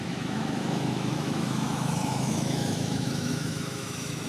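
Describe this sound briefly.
A passing engine.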